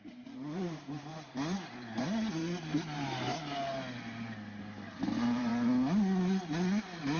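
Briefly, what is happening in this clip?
Honda CR85 85cc single-cylinder two-stroke dirt bike engine. It revs loud as it passes close by, its pitch falling as it pulls away, and fades to a distant drone.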